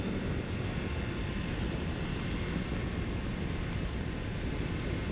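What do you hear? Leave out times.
BMW S1000R's inline-four engine running at a steady road speed.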